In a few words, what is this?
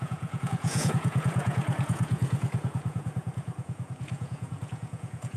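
engine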